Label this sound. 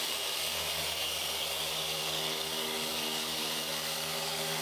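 car polisher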